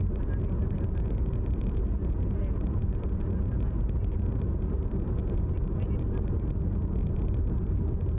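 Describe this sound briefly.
Steady road and engine rumble inside a moving car cruising on a paved road, heavy in the low end.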